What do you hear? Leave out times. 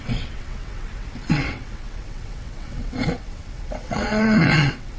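A man's short breathy vocal noises, several in a row.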